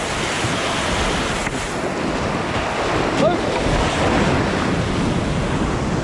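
Whitewater rapid rushing as a kayak runs down a drop, with water splashing over the boat and the camera. It gets a little louder about halfway through as the boat drops into the foaming water.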